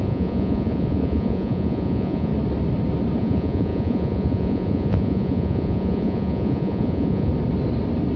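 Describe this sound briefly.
Steady cabin roar inside an Airbus A320 climbing after takeoff: engine and airflow noise heard through the cabin.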